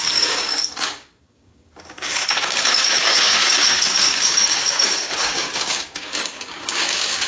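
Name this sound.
dominoes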